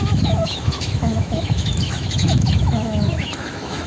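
A flock of chickens clucking, with many short, high chirping calls overlapping one another.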